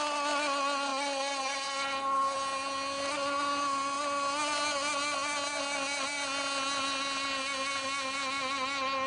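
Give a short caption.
Radio-controlled racing boat fitted with a 7316 motor running flat out across the water.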